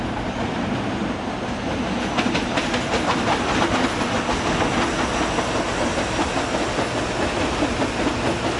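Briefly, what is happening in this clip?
A CPTM electric multiple-unit commuter train running past close by, wheels clattering over the rail joints, with a whine that glides in pitch as it goes.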